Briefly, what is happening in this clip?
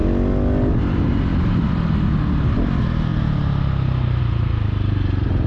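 KTM 690 SMC R's single-cylinder engine through a full LeoVince exhaust, under way on a winding road. The engine note climbs as the throttle opens and drops away again, over and over, over a steady rush of wind.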